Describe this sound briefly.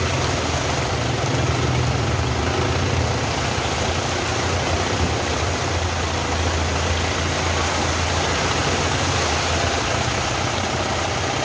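A vehicle's engine running at low speed with a steady low drone, and its front wheel pushing through floodwater on the road with a continuous rushing splash.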